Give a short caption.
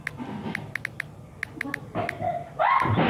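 Key-tap clicks from a smartphone's on-screen keyboard as a phrase is typed, in quick irregular runs of short sharp ticks.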